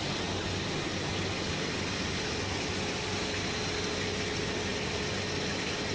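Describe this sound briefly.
Self-cleaning sludge dewatering screw press and its geared drive motors running, a steady machine hum under a wash of noise.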